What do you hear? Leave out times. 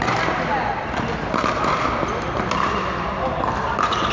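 Pickleball paddles striking a hard plastic pickleball in rallies.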